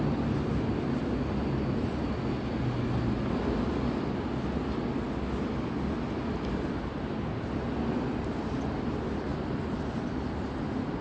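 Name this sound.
background rumble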